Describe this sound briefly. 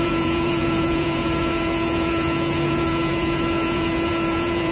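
Spindle of a small vertical CNC milling machine running steadily.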